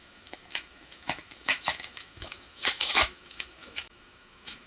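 Crisp rustling, scraping and clicking of paper and plastic as a mail envelope and the photocards inside it are handled and drawn out: a run of irregular short strokes, loudest about two and three seconds in.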